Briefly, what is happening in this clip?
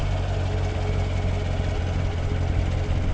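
2016 Chevrolet Corvette Stingray (C7) 6.2-litre V8 just after start-up, idling steadily through its stock quad exhaust, which has no active exhaust valves.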